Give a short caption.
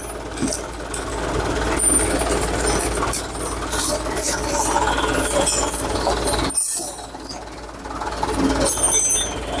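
Metal tools and engine parts clinking and knocking during engine assembly, with a cordless power tool running in stretches.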